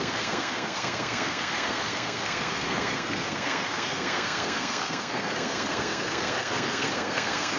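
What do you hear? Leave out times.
Water rushing past the hull of a moving boat, with wind buffeting the microphone in irregular gusts.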